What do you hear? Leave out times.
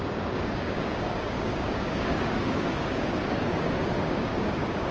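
Steady rushing of ocean surf breaking on a pebble beach, mixed with wind.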